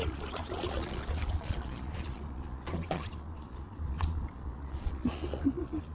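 Canoe paddling on calm water: paddle blades dipping and pulling, with water trickling off them, and a few light knocks scattered through.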